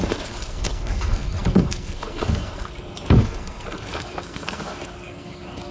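Several knocks and bumps against a fishing kayak as the angler works his rod, the loudest about three seconds in, over a faint steady hum.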